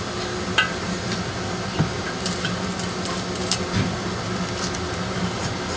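Light handling noises: a few faint clicks and taps, with some soft crinkling, as masking paper is peeled off a freshly painted ATV oil tank, over a steady low hum.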